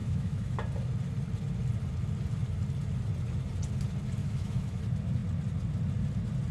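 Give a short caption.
Eggs and slices of bread frying on a flat-top griddle: a faint, even sizzle over a steady low rumble, with a few light clicks.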